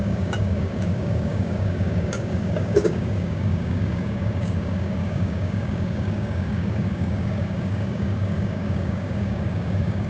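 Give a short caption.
A steady low hum, with a few light clinks of a metal slotted spoon against the pan of frying jalebi.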